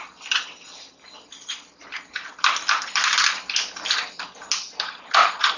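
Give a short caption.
Hands opening a small cardboard box: flaps pulled open and torn.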